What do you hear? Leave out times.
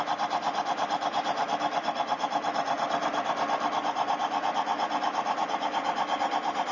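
Milling machine's face cutter skimming the gasket face of a Willys L-134 flathead cylinder head, taking a two-thousandths pass. It makes a steady cutting noise with a fast, even pulsing.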